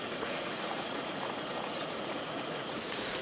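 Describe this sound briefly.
Gas camping stove burner hissing steadily, with metal clinks of the cooking pot being handled.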